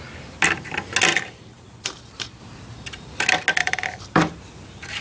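Plastic net pots being dropped into black plastic one-gallon nursery pots: a string of sharp plastic clicks and knocks at irregular intervals, some bunched together about three seconds in and near the end.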